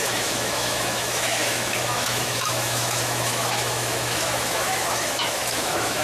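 Eatery background noise: a steady sizzling hiss with scattered light clicks and clinks over a steady low hum, with faint voices.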